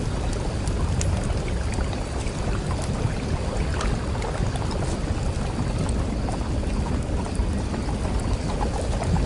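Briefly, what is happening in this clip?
Steady rushing noise like rain or pouring water, heaviest in the low end, with scattered faint clicks.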